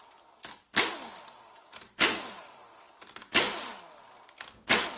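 Cordless impact wrench loosening 10 mm valve body bolts on an automatic transmission, one bolt after another: five short bursts about a second and a half apart, each starting sharply and winding down with a falling whine.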